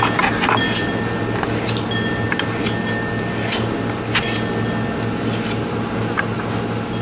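Hand file working the edges of jewellery wire: light, irregular clicks and a few short scrapes of the file against the wire.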